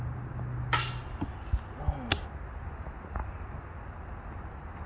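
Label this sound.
disc golf basket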